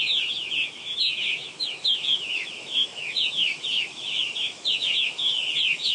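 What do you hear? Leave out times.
Purple martin colony calling: many birds chirping at once in a dense, continuous chorus of short, rapid, overlapping calls.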